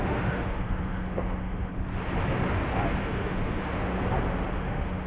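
Small Lake Michigan waves washing onto a sandy shore, with wind buffeting the microphone in a steady low rumble.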